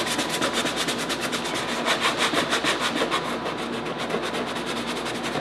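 Hand sanding with the coarse side of a sanding sponge over dried spackle filler on a plastic sign housing: quick back-and-forth rasping strokes, smoothing the filled low spots and gouges.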